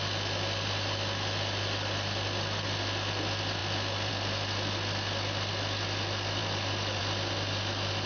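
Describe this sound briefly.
Aquarium equipment running steadily, an air pump driving a stream of bubbles: a constant low hum with an even hiss over it.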